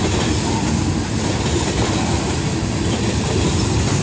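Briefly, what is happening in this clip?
Freight train of tank cars and covered hopper cars rolling steadily through a grade crossing, its steel wheels running on the rails.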